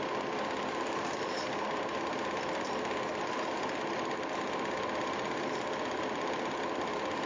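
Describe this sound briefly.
Home-movie film projector running steadily, its film-advance mechanism giving a continuous even mechanical noise with a steady hum beneath.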